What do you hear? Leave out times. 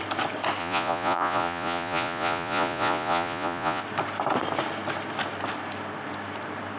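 Wire whisk beating donut batter in a bowl: irregular clicks and taps as the whisk strikes the bowl's sides.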